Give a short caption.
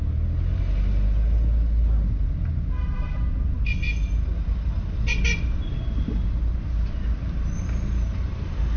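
City traffic: a steady low rumble of car engine and road noise.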